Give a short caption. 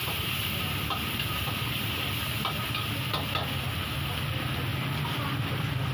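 Chopped chilies and garlic sizzling in hot oil in a wok as they are stir-fried, with a metal spatula clicking against the wok now and then, over a steady low hum.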